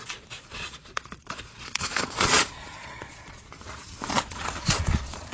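Yellow padded mailer being torn open by hand: irregular paper tearing and crinkling, with the loudest rip about two and a half seconds in.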